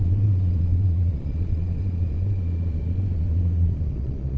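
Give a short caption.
Honda CB 1000 motorcycle's inline-four engine, heard from the rider's seat: steady cruising.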